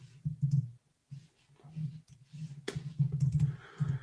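Keys and clicks on a computer keyboard and mouse: irregular runs of light tapping while code is selected and deleted in an editor, busiest towards the end.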